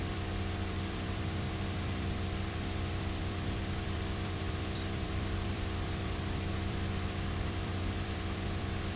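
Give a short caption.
Steady low mechanical hum of a running machine, holding several fixed tones, with no change in pitch or level.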